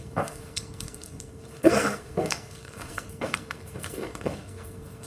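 Plastic packaging crinkling now and then as it is handled, in several short faint rustles. A faint steady hum sits underneath.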